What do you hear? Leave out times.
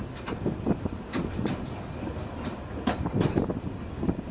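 Narrow-gauge (2 ft 3 in) railway carriage running along the line: a steady rumble of wheels on rail, with frequent sharp clicks and knocks as the wheels cross rail joints.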